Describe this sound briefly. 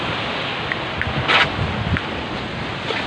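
Wind rushing over the camera microphone outdoors.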